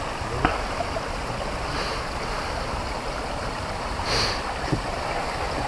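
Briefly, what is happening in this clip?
Mountain stream running steadily, an even rush of water.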